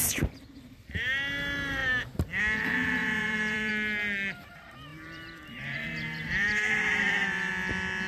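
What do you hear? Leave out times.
Lambs about seven months old bleating, several overlapping calls one after another, some with a wavering quaver.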